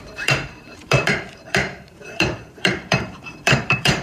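Ball bearing insert being worked by hand into the loading slots of a mounted bearing's pillow block housing: about a dozen sharp metal-on-metal clacks, irregular at roughly three a second, each with a short ring.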